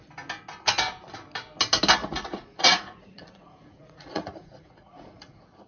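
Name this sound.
metal parts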